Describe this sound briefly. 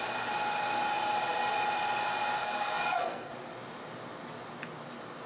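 Fadal 6030 vertical machining center traversing its axes: the servo drives and ball screws run with a steady multi-pitched whine in three moves that start and stop sharply.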